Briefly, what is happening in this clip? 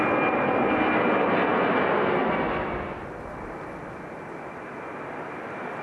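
Jet airliner engines at takeoff power: first a Boeing 747's four engines, a steady roar with a high whine slowly falling in pitch.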